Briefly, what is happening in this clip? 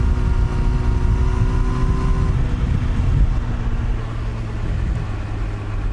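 Honda CBR1000RR SC59's inline-four engine under way, heard through the rider's helmet with wind rush over it. The engine's pitch climbs in several long pulls and drops back between them.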